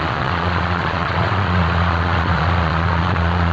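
Steady outdoor background noise: an even hiss over a low hum that shifts pitch about halfway through.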